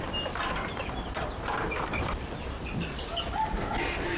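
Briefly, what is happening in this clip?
Village chickens clucking and chirping faintly, with a few sharp clicks and knocks of handling among them.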